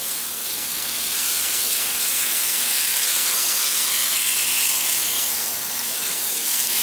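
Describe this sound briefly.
A water jet from a spray wand hisses steadily against the fins of an ATV radiator, rinsing off coil cleaner and wheel acid.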